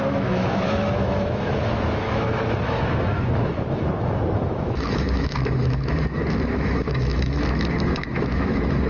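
A pack of Class 4 autograss cars running hard as they pull away across a dirt track, heard from trackside. About five seconds in, the sound changes to inside one car's cabin, its engine running at full throttle, with a sharp knock near the end.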